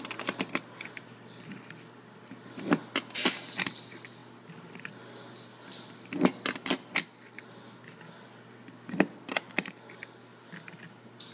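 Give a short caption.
Irregular metallic clicks and clinks of 9mm cartridges being handled and pressed one by one into a Springfield XD pistol magazine, with a few sharper clacks among them.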